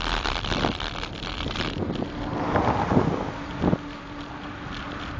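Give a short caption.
Wind rushing over the microphone with the hum of bicycle tyres on asphalt while riding.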